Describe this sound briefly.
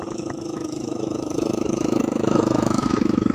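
An engine passing by.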